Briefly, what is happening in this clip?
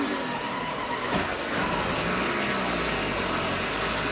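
A NASCAR Cup car's V8 engine, heard from on board, its pitch rising and falling as the revs change.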